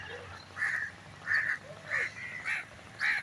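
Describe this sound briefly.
Crows cawing.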